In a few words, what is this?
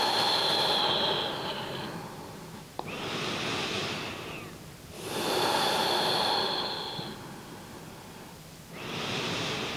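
breathing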